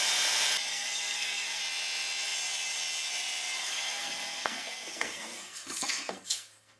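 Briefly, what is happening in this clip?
Festool plunge-cut track saw running along its guide rail and cutting through the edge of a wooden panel.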